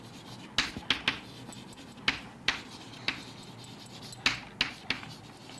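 Chalk writing on a chalkboard: faint, irregular taps and short scratches as words are written out.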